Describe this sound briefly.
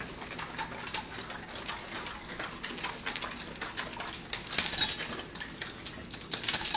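Labrador retrievers crunching raw Brussels sprouts, with their claws clicking on a tile floor.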